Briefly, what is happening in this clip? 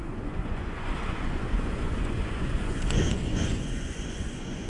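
Airflow buffeting an action camera's microphone during a tandem paraglider flight.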